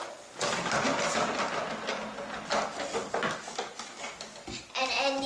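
Rustling and light knocks of a small child moving about, with a young girl's voice starting near the end.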